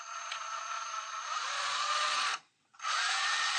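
Handheld power drill with a long twist bit boring slowly into a model part held in a vise. It runs in two spells: a steady whine for about two and a half seconds, a brief stop, then a second run of about two seconds.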